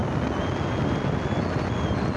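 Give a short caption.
Wind rushing over the microphone of a moving motorcycle, with the engine and tyre noise running underneath.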